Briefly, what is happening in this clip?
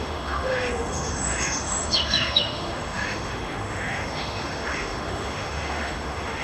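Mallards on the water.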